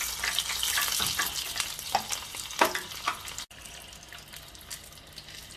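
Batter-coated prawn deep-frying in hot oil in a saucepan: a dense, loud sizzle and crackle with a few sharp pops. About three and a half seconds in, it drops abruptly to a much quieter, fainter crackle.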